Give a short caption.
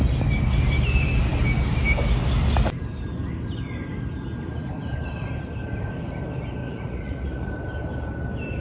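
Songbirds chirping over a low steady rumble.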